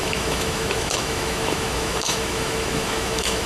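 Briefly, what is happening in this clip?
Close-up quiet chewing of a mouthful of food.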